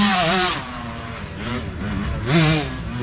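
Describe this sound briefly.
Dirt bike engines revving, their pitch rising and falling with the throttle as bikes ride through the trail section.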